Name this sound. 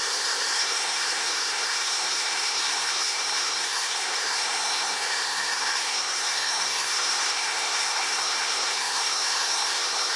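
power sander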